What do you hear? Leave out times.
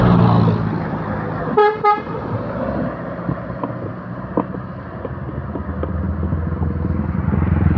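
Road traffic passing close.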